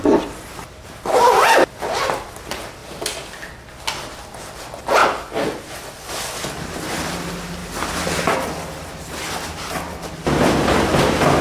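A jacket-pocket zipper pulled in several quick strokes, with fabric rustling as the pocket is handled.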